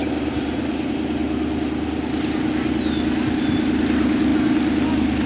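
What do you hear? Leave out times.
An engine idling with a steady, even hum, while small birds chirp now and then.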